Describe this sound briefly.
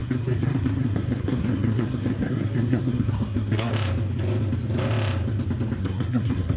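Motorcycle engines running steadily.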